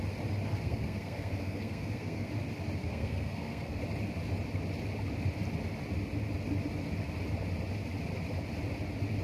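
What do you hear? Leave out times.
Steady rush of flowing river water, even and unbroken throughout.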